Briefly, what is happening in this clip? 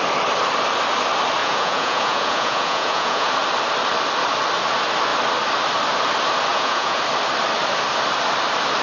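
TEPO-AUTO TP901 tunnel car wash's drying blowers running steadily: a loud, even rush of air with a faint whine.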